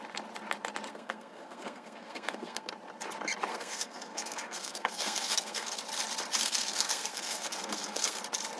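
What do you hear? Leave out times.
Soft packing sounds: a cloth wiping a clear plastic phone case.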